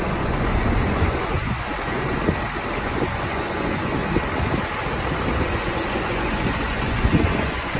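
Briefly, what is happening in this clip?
Cummins 6.7 QSB inline-six diesel of a 2011 Ottawa yard truck idling steadily.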